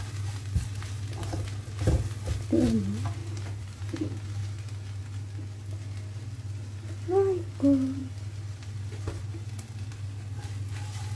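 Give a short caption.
Papaya leaves stir-frying in a non-stick wok: steady sizzling with the repeated scrape and knock of a silicone spatula turning the leaves, over a low steady hum. A couple of brief voice-like sounds stand out.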